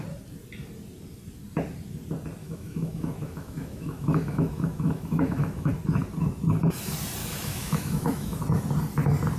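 Phillips screwdriver backing out the screws that hold the sanding pad of a Porter Cable random orbital sander: a run of small irregular clicks and creaks as the screws turn in their threads and the tool shifts in the hands, with a short hiss about six and a half seconds in.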